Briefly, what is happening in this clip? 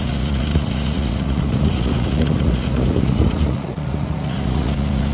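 Stick-welding arc crackling and hissing as a 6010 rod run hot, at about 230 amps, melts and blows out an old weld to cut a trailer jack free. The arc has a couple of short breaks, and an engine runs steadily underneath.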